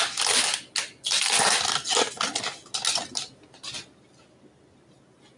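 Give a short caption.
Foil wrapper of a pack of baseball cards being torn open and crumpled by hand.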